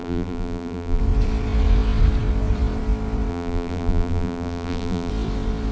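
A motor running steadily, with a strong low rumble and an unchanging hum.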